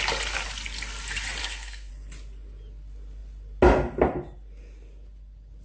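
Water poured from a glass jug into a cooking pot of meat and onions, splashing for about two and a half seconds and then stopping. About three and a half seconds in come two sharp clunks of kitchenware close together, the loudest sounds here.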